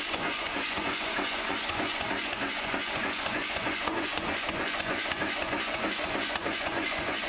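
Mechanical power hammer beating a red-hot iron bar in a fast, steady run of blows.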